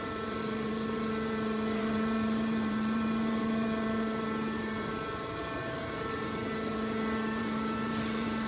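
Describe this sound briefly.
Hydraulic scrap metal baler's power pack humming steadily, a pitched mechanical drone.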